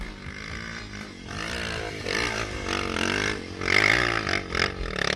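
Single-cylinder four-stroke trail motorcycle engine revving up and down under load on a dirt climb, getting louder about one and a half seconds in and loudest near the middle.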